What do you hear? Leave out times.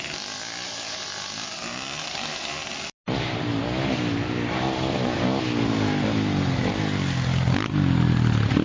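Engines of 250 cc race quads revving hard, their pitch climbing and falling again and again as the riders accelerate and back off along the track.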